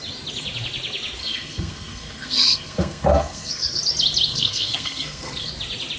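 Bird trills: quick, evenly spaced runs of high notes, heard three times. About three seconds in there is a single sharp knock, the loudest sound.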